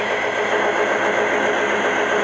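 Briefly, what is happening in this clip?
MTH model diesel locomotive's Proto-Sound system playing a steady diesel engine sound through its onboard speaker.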